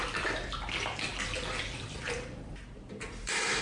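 Cooking wine pouring and splashing into a wok of water. About three and a half seconds in, a sudden loud onset gives way to the steady hiss of the gas burner flame under the wok.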